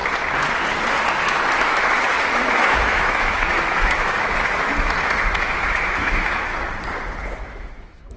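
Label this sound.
audience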